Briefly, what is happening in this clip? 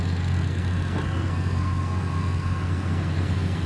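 Diesel engine of an XCMG GR165 motor grader idling steadily at close range.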